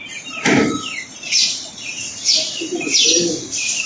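Small birds chirping repeatedly: sharp, high, falling chirps about once a second. There is a dull thump about a second in.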